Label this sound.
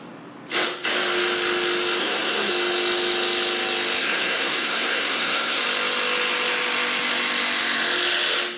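impact driver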